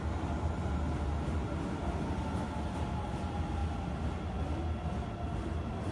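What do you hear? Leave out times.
Osaka Metro Chuo Line subway train pulling into the platform: a loud, steady rumble of wheels on rail, with a motor whine that falls slowly in pitch as the train slows.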